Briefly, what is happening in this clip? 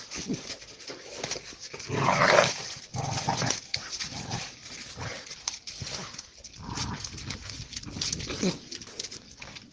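Two Central Asian Shepherd puppies fighting, with irregular bursts of growling and snarling.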